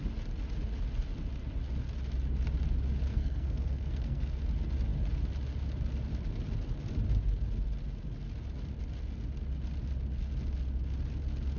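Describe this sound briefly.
Rain falling on a car driving along a highway, over a steady low rumble of road and engine noise.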